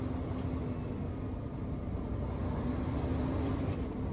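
Engine and road noise of a large manual-transmission truck heard from inside its cab while driving: a steady low rumble with a faint hum that fades in and out.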